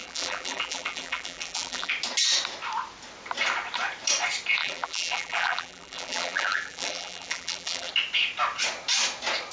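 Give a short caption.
Budgerigar chattering: a busy, unbroken stream of sharp clicks, chirps and short warbled whistles.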